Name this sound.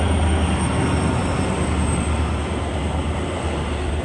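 train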